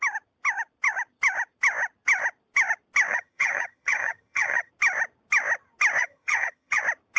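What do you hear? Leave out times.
See-see partridge calling.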